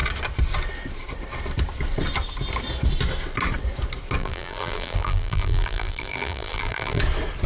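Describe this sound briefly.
Handling noise of a blue plastic electrical box and Romex cable being worked into a drywall cutout: scattered knocks, clicks and rustles.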